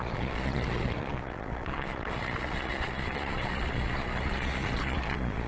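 Steady wind buffeting the microphone over open sea, with choppy water lapping and a few faint drips and splashes.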